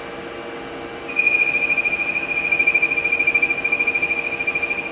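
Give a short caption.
CNC lathe turning a metal bar under coolant.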